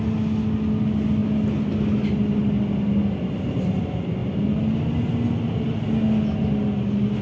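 Inside a NefAZ city bus on the move: steady running noise with a low humming drive tone that wavers in pitch as the bus slows and picks up speed.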